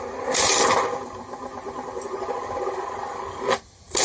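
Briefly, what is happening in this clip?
Hard plastic clicking and rattling from a repaired late-1970s toy game, in quick bursts of sharp clicks.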